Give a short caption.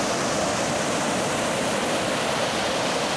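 Small surf breaking close to shore and washing up the sand: a steady, loud rush of sea water.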